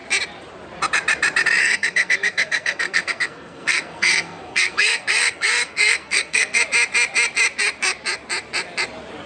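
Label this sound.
duck call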